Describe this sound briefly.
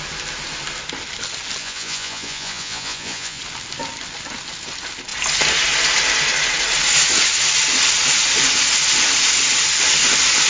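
Onion and spice masala frying in hot oil in a pan, sizzling steadily while it is stirred.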